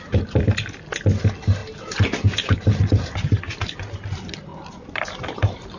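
Close-up eating sounds of a person chewing a mouthful of rice and snails with the mouth open: irregular wet smacks and chews, several a second at first, thinning out in the second half.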